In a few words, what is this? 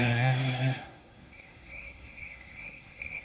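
chirping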